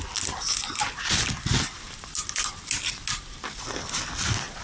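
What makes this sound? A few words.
footsteps in snow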